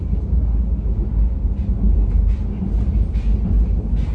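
Maitree Express passenger train running at speed, heard from aboard: a steady low rumble of the moving carriage on the rails, with a few faint ticks in the second half.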